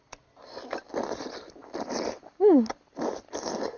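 Close-up eating noises from someone biting and chewing stewed chicken: five short, wet, noisy bites or sucks about half a second each, with a brief voiced sound in the middle.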